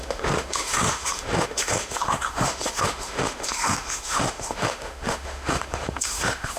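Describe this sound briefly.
Colored ice pieces being bitten and chewed close to the microphone.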